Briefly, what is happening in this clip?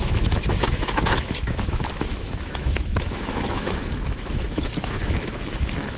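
Wind buffeting the camera microphone as a Vitus Sommet 29 mountain bike is ridden fast down a loamy, rooty dirt trail, with frequent knocks and rattles from the bike over roots and bumps.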